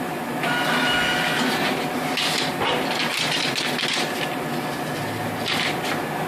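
Bitcoin kiosk's receipt printer running briefly with a steady whine as it prints a QR-code slip. It is followed by a quick run of sharp clicks and paper rustle as the slip is cut and pulled free.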